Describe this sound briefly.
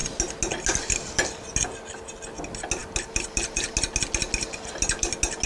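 Metal utensil whisking a flour-and-beef-broth slurry in a ceramic bowl: rapid clinks and scrapes against the bowl.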